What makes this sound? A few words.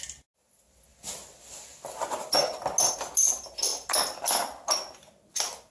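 pipe fittings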